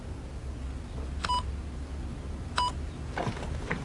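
Two short computer beeps about a second and a half apart, each one a steady tone that begins with a click, followed near the end by a couple of softer clicks.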